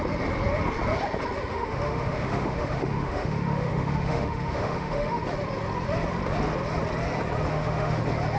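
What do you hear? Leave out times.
Stark Varg electric dirt bike under way on a dirt trail: the electric motor's whine rises and falls with the throttle over a steady low rumble.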